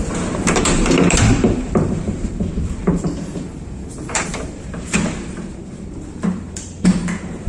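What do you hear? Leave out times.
A wooden door with a metal lever handle being opened.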